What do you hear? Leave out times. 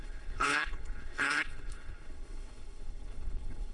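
A duck quacking close by: three loud quacks in quick succession, each falling in pitch.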